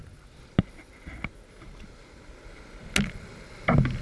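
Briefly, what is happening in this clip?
Breaking surf washing around a rock.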